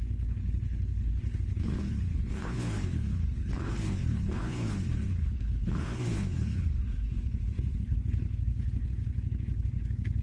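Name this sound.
motorcycle engine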